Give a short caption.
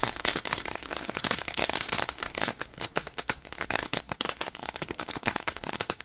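Category 1 crackling ground fountain burning: a steady hissing spray of sparks with dense crackling.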